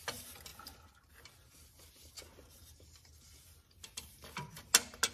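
Scattered metal clicks and knocks from large channel-lock pliers gripping and working a very tight spin-on oil filter, with a quiet stretch in the middle and a quick cluster of sharper knocks near the end.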